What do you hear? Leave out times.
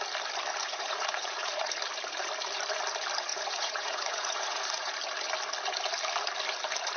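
Water from a wooden barrel garden fountain's spout pouring in a steady stream into the pool in the barrel below, a continuous even splashing.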